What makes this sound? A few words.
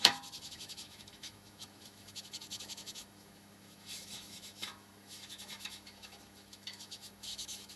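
rag wiping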